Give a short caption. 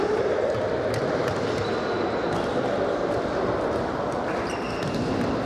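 Futsal play in a sports hall: the ball struck and bouncing on the court with scattered knocks, and shoes squeaking briefly on the hall floor several times, all echoing in the large hall.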